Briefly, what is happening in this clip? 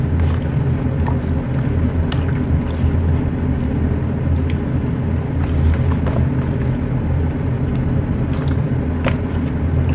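A steady low hum or rumble runs throughout. Over it come soft wet squishes and a few light clicks as hands work marinade into a raw whole chicken in a plastic bowl.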